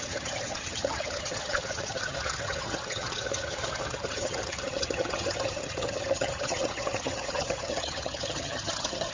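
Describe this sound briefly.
Steady rush of water from an aquaponics grow bed's 1.5-inch U-siphon in full siphon, draining through the PVC pipe into the sump.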